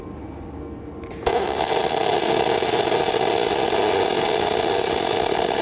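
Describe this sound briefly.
MIG spool-gun arc welding 10-gauge aluminum with 0.035-inch 4043 wire under 100% argon.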